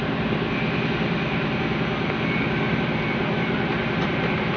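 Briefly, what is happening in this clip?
Steady low drone of the cargo ship's running machinery, heard inside the wheelhouse.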